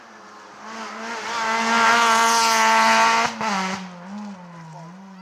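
Rally car passing at full throttle. Its engine rises to a loud peak from about one and a half to three and a half seconds in, then drops in pitch and fades as the car goes away up the road.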